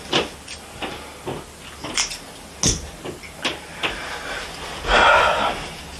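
Small irregular clicks and taps from hands handling a small tool. About five seconds in comes a short, breathy rustle.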